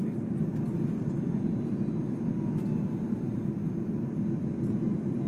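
Steady low roar of jet airliner cabin noise during the climb after takeoff: engine and airflow noise heard inside the cabin at a window seat over the wing.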